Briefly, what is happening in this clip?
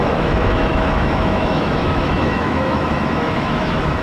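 A distant Airbus A330-300's GE CF6-80E1 turbofans at takeoff power during the takeoff roll: a steady broad rumble with a faint high whine.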